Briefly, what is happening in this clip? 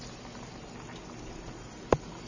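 Sauce simmering in a stainless steel wok, a steady bubbling.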